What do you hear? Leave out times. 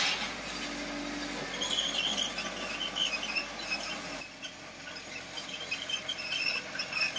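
Crawler bulldozer moving, its steel tracks squealing in repeated high-pitched bursts over the steady running of its diesel engine.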